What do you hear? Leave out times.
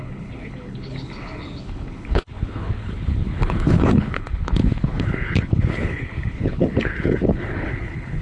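Paddling an inflatable kayak: irregular paddle splashes and knocks against the hull, with indistinct voices.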